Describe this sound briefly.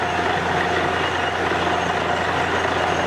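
Truck-mounted borewell drilling rig running steadily while drilling, a constant low engine drone under a loud rushing noise, as muddy water and cuttings are flushed up out of the bore hole.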